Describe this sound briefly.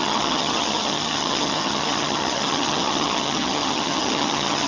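Airbus A340-500's four Rolls-Royce Trent 500 turbofans running at taxi power: a steady, loud jet rush with a faint high whine over it.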